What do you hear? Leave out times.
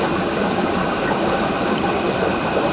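Aquarium pump or filter running: a steady hum of several held tones over an even wash of water noise.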